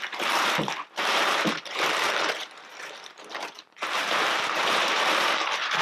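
Clear plastic packaging crinkling and rustling as it is handled and pulled open. It comes in several short bursts, then a longer stretch of continuous crinkling in the second half.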